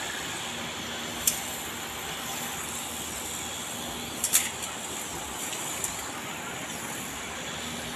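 Distant diesel locomotive approaching, a steady low engine drone under a wide rush of noise. Two short sharp clicks stand out, about a second in and about four seconds in.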